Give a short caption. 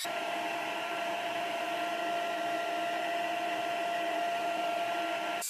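Wood lathe running with a turning gouge cutting into a spinning camphor laurel bowl: a steady high whine over a hiss of cutting.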